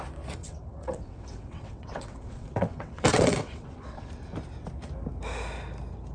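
Scattered sharp clicks and knocks from handling tools and the hanging light fixture at a metal junction box, loudest a quick cluster of knocks about halfway through. Near the end a short rasp as a wire stripper works on a house wire's insulation.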